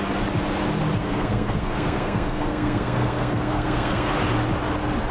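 Motorboat engines running steadily with a low drone, under water and wind noise on the microphone.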